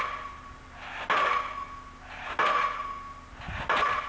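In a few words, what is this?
pile driver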